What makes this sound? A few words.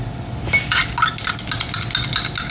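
stirring rod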